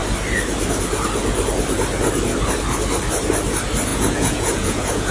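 Coloured pencil stroking lightly on drawing paper: a faint, uneven scratching.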